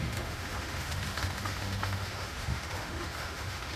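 Water buffalo cart rolling along a sandy road: a steady low rumble from the wheels with scattered small crackles of grit under them.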